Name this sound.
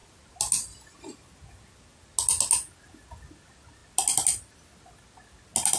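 computer mouse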